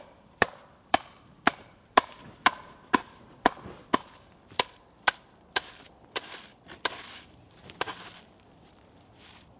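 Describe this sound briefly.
A flat wooden board beating the ends of a water reed thatch to dress and blend the reed.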